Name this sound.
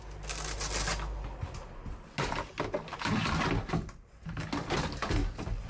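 handling noise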